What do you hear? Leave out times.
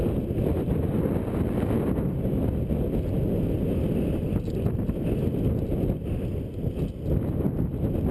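Steady rush of wind over a GoPro's microphone as a Brompton folding bike coasts fast down a long highway grade, a dense low rumble that swells and dips a little.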